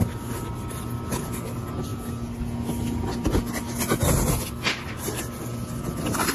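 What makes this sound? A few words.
cardboard box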